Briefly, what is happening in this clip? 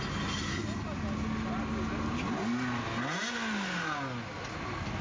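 Mercedes-Benz SLS AMG 6.2-litre V8 idling and revved in short blips again and again, each rev a quick rise and fall in pitch before settling back to idle, heard close to the exhaust.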